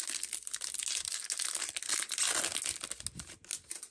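Foil wrapper of a 2021 NBA Flux trading-card pack being torn open and crinkled, a dense crackle that thins out about three seconds in.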